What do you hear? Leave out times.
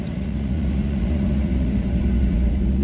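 Boeing 737 jet engines and cabin noise heard from inside the cabin while taxiing.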